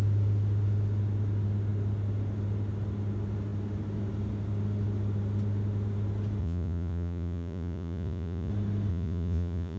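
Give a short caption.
Cabin sound of a Bombardier Dash 8 Q400 on its takeoff roll.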